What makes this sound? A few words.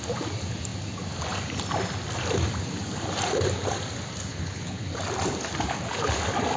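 water splashing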